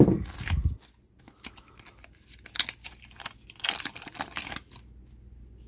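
A foil trading-card pack being cut open with scissors, then the foil wrapper crinkling and stiff cards clicking and sliding as they are pulled out and flipped through by hand, with a low bump near the start. The rustling and clicking die down about four and a half seconds in.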